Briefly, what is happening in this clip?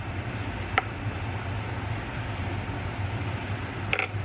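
A few light clinks of a metal spoon against a ceramic bowl.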